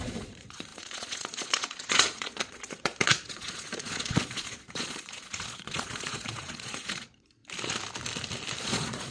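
Packaging crinkling and crackling in irregular rustles as a small item is unwrapped by hand, with a brief break about three quarters of the way through.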